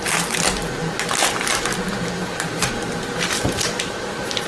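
Light, scattered clicks and crinkles of plastic packaging being handled on a wooden table: a rolled diamond-painting canvas in its plastic sleeve. The handling thins out toward the end.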